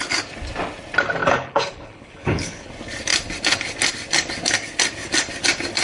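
Hand-twisted salt and pepper grinder mill grinding over a pan: quick runs of rasping clicks, a pause with a knock just before two and a half seconds in, then more grinding from about three and a half seconds in.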